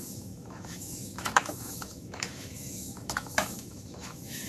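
Power cord of a Dirt Devil Breeze upright vacuum being wound around its plastic cord hooks: scattered light taps and clicks as the cord knocks against the plastic, bunched about one and a half seconds in and again past three seconds.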